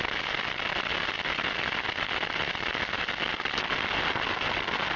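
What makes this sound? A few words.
fire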